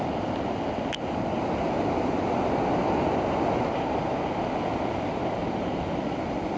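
Rough surf breaking and washing over a rocky shore: a steady rushing noise, with one sharp click about a second in.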